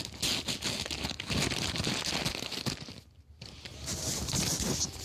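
Paper mailing package being torn open and crinkled by hand, in two stretches with a brief pause a little past halfway.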